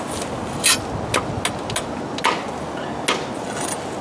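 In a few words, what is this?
machete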